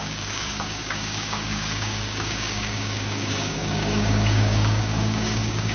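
Egg-roll filling of cabbage, chicken and chopped boiled egg sizzling in a non-stick wok while a spatula stirs and scrapes through it, with a few light spatula taps. A steady low hum runs underneath.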